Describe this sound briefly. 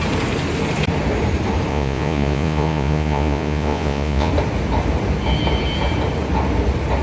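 An escalator carrying the rider down: a steady low mechanical rumble.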